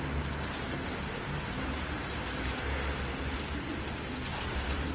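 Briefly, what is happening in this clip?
Steady hiss of wet snow mixed with rain falling onto a wet street and nearby surfaces, with a low rumble underneath.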